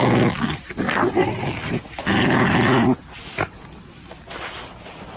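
Small dog growling in several rough bursts as it tugs at its leash held in its mouth, a playful tug-of-war growl. The growling stops abruptly about two and a half seconds in.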